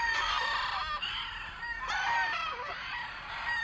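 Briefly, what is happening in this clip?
Many bantam roosters crowing again and again, their calls overlapping almost without a break.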